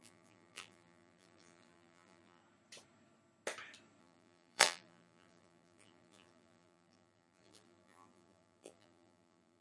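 Scattered sharp claps and clicks of hands striking each other during sign language, irregular and a few seconds apart, the loudest one about four and a half seconds in.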